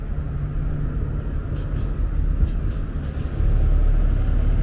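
Steady low rumble of a moving vehicle, which grows louder about three and a half seconds in.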